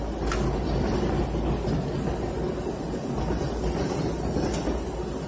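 Steady low drone of an airliner's engines and rushing air, heard from inside the cabin. One short click about half a second in.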